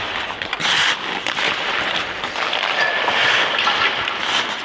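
Ice hockey skate blades scraping and carving on the ice through a hard stop and push-off, with sharp clicks scattered through.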